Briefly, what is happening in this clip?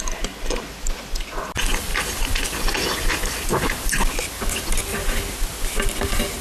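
Close-miked chewing of spicy noodles, heard as a quick run of wet clicks and smacks from the mouth.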